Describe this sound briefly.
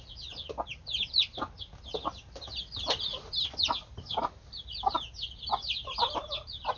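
A brood of young chicks peeping without pause, many short, high, falling peeps overlapping, with a hen's lower clucks now and then.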